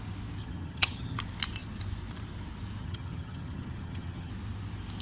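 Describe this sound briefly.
Scattered, irregular small clicks and scrapes of a LOOK Keo Blade carbon clip-in pedal and metal tools being handled and worked at the spindle, over a steady low hum.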